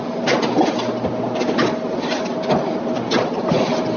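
A utensil scooping cooked ground beef out of a metal skillet and dropping it into plastic zip-top bags: a few scattered clicks and knocks of metal on the pan, with light plastic rustling.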